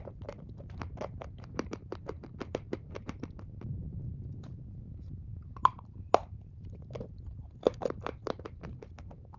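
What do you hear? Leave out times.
Someone biting and chewing white chalk spread with clay paste: many dry, sharp crunches coming in clusters, with softer mouth sounds between them.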